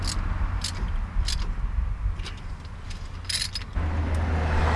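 Scattered light metallic clicks and clinks of hand work on a freshly installed Dana 60 front-axle spindle and its bolts. Under them is a steady low rumble that swells from about two-thirds of the way in.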